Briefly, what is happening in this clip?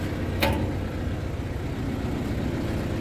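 Scania P230 truck's diesel engine idling steadily.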